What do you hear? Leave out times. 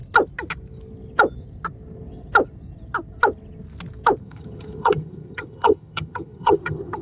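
Watercock calls.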